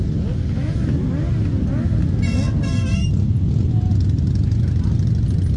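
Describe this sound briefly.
A slow column of many motorcycles riding past, their engines rumbling steadily with revs rising and falling.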